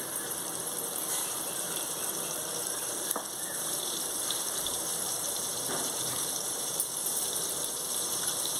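Butter sizzling as it melts and bubbles in a nonstick frying pan: a steady hiss with a few faint pops.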